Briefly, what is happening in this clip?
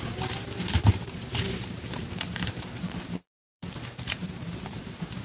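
Plastic action figure being handled and posed: scattered small clicks and knocks of its jointed limbs and of fingers on the plastic.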